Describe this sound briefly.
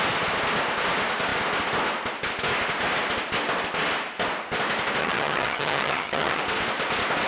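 A long string of firecrackers, a 100,000-cracker Chinese New Year string, exploding in a dense, unbroken rapid-fire crackle. The bangs are loud and continuous.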